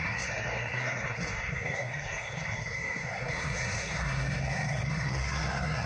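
Heavy trucks loaded with sugarcane passing close by, engines and tyres running, the sound swelling again about four seconds in as the next truck comes on.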